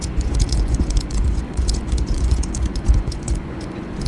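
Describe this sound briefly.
Typing on a computer keyboard.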